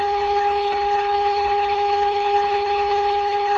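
Steady test tone with a faint hiss behind it from the Marconi 341 valve radio's speaker, as the radio reproduces the 455 kHz alignment signal fed into it. The IF transformers are being tuned to peak this tone's output.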